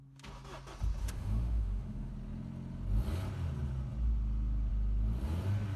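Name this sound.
car engine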